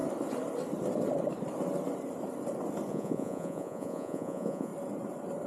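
Landyachtz Dinghy cruiser skateboard's wheels rolling over stone paving slabs: a steady rumble, a little louder about half a second in.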